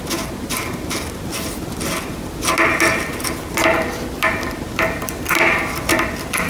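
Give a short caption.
Light metal-on-metal clicks and scrapes of a thin steel pick working against the knurled worm screw of a Bahco adjustable wrench: irregular small ticks, some ringing briefly.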